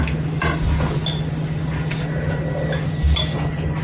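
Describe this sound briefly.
A few faint, irregular clicks of chopsticks against a stainless steel saucepan as noodle soup is tipped out of it into a ceramic bowl, over a low steady hum.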